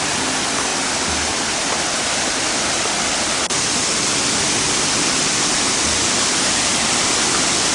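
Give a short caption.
Steady roar of a multi-tiered waterfall, water pouring over welded-tuff ledges into a pool, growing slowly louder.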